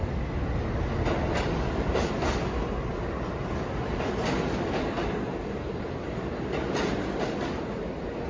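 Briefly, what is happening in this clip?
R68 subway train pulling out and running past close by.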